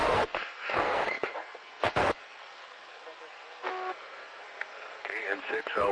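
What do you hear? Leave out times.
Icom ID-5100 receiver on the TEVEL-5 satellite's FM downlink: loud bursts of FM static switching on and off.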